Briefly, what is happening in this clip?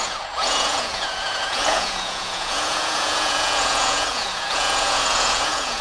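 18-volt cordless drill running.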